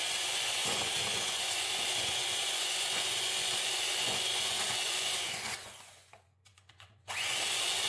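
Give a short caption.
Electric mixer running steadily as it whips fresh cream.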